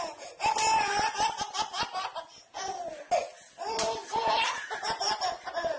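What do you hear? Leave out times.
A baby laughing hard in several fits, with short breaks between them.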